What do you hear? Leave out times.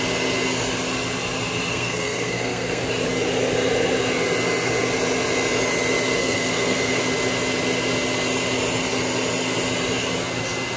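Hair dryer running steadily on its cool setting: a constant rush of air with a steady motor hum.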